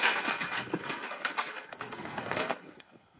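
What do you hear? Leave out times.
Charcoal briquettes poured from a paper bag into a metal chimney starter.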